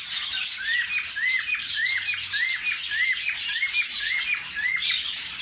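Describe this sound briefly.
White cockatiels in a cage calling.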